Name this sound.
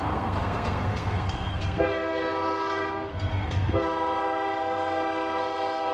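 freight train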